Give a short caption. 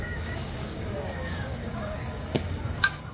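Softball bat striking a pitched ball.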